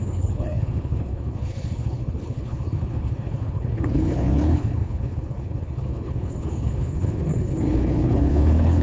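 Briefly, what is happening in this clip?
A motorcycle ridden through dense city traffic: its engine running under the continuous noise of surrounding cars and motorbikes, swelling louder several times as it pulls away or vehicles pass close.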